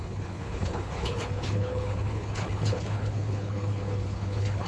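Steady drone of a moving road vehicle heard from on board: engine hum and road noise, with a few faint ticks.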